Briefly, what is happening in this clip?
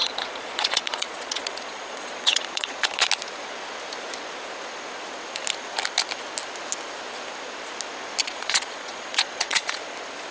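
9mm full metal jacket rounds being pushed one at a time into a Glock 43's single-stack magazine: a string of sharp, irregular clicks.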